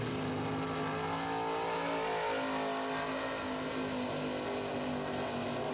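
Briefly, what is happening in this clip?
Dirt late model race car's V8 engine running hard on a qualifying lap, the note rising and falling as it accelerates off the corners and circles the track.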